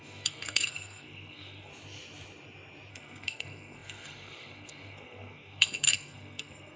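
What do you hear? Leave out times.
A metal fork clinking against glass while mango cubes are lifted from a glass bowl and set on top of shakes in stemmed glasses.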